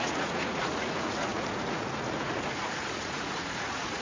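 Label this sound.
vehicle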